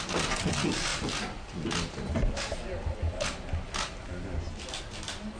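Press camera shutters clicking at uneven intervals, a dozen or so short clicks, over the murmur of voices in a crowded room.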